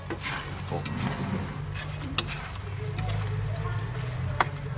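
Metal ladle stirring and scraping in a steel wok of simmering tomato and shrimp-paste sauce with fried dried anchovies, with a few sharp clinks of the ladle on the wok, the loudest near the end, over a steady low hum.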